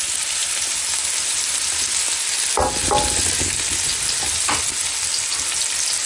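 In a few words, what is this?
frying onions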